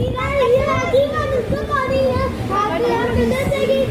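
A toddler's high-pitched voice babbling and chattering without a break, over the background noise of a busy room.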